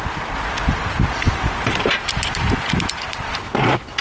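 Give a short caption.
Torx bit socket being handled at a metal bit set: scattered small metallic clicks and clinks.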